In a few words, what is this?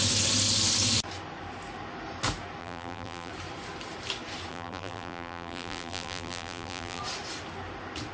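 frying oil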